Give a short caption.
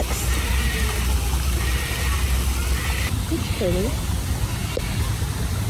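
Outdoor ambience with a steady low rumble, broken by a few short pitched calls.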